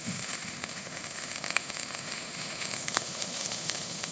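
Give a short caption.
Wildfire burning through dry grass and shrubs: a steady hiss dense with fast crackles and small snaps.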